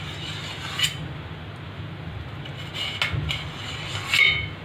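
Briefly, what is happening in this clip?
Kitchen knife cutting a block of paneer on a stainless-steel plate, the blade clinking against the steel: several sharp metallic clicks with a short ring.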